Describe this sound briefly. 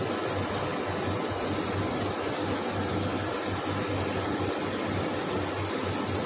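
Steady machine noise with a low hum.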